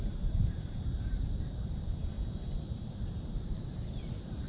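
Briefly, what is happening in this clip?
Steady high-pitched chorus of insects shrilling, with a low rumble underneath.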